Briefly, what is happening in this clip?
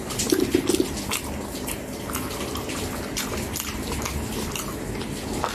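Close-miked wet chewing and mouth sounds of someone eating, with frequent sharp clicks from a metal spoon scooping against the food bowls.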